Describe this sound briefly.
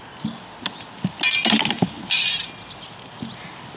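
Swords striking shields and each other in a sparring bout: scattered sharp knocks.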